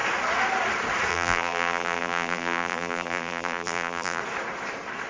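Audience applauding in a hall, the clapping dying away toward the end.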